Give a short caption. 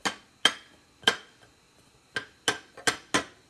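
A spatula stirring broccoli in a small metal frying pan, knocking and scraping against the pan's side and bottom.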